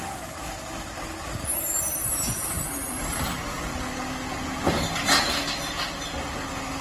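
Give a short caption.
Garbage truck's diesel engine running, its note stepping up and down in long spells of higher revs as it works, with a few sharp knocks along the way.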